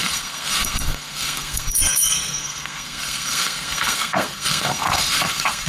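Dead wooden pole being wrenched down from a tree: a handful of sharp cracks and knocks about a half to one and a half seconds in, the last with a brief high ring. Then footsteps and the pole dragging through dry leaf litter.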